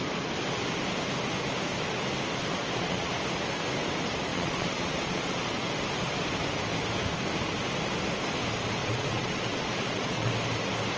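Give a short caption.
Heavy rain pouring steadily onto wet asphalt pavement, an even hiss of countless drops splashing on the waterlogged surface.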